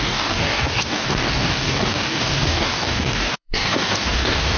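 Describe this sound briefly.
Steady rain, a dense even patter of many small drops.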